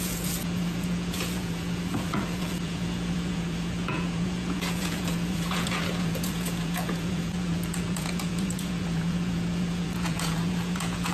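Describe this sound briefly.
Paper grocery bag rustling and items being set down on a table.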